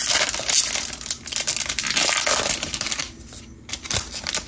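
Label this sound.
card pack wrapper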